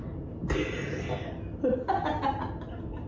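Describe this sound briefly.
Women laughing.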